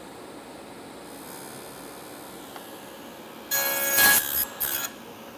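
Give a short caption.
A few light clicks of wood pieces being handled.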